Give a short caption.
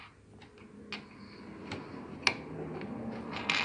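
LEGO plastic pieces being handled and pressed together on a wooden tabletop.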